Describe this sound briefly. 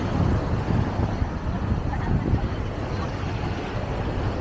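Wind buffeting the microphone: a low, uneven, gusty rumble.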